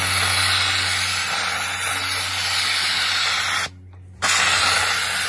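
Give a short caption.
Household steam cleaner blowing steam through a cloth-wrapped nozzle as it is wiped over caravan canvas: a loud steady hiss over a low hum.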